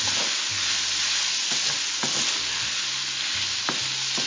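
Ground Italian sausage and minced garlic sizzling in a nonstick pan, stirred with a wooden spatula that scrapes and knocks against the pan several times.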